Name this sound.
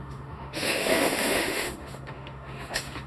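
slurping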